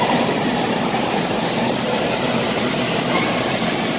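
Steady background noise: an even hiss with a faint steady hum beneath it, and no single event standing out.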